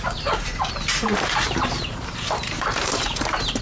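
A knife knocking and scraping on a wooden chopping block as a fish is scaled and cut, an uneven run of sharp taps. Chickens cluck in the background, with short high peeps.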